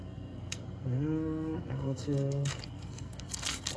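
A man's short wordless hum in two parts, held at a steady pitch, while trading cards are handled on a play mat; near the end, a quick run of crisp clicks and crinkling from cards and a booster pack wrapper being handled.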